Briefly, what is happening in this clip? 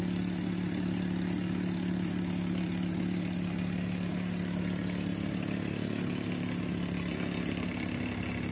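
Truck-mounted water well drilling rig running under load: a steady engine note with a loud rush of compressed air blowing dust and cuttings out of the borehole.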